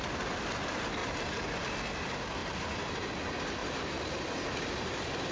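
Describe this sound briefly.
Norfolk Southern freight train's horn blowing two long blasts.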